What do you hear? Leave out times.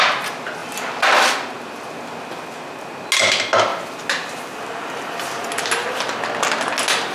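Plastic wheel cover pried off a steel wheel with a scraping clatter.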